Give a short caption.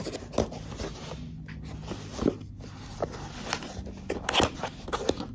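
Cardboard box and paper booklet being handled: irregular rustling and scraping, with a few sharp clicks and taps of cardboard.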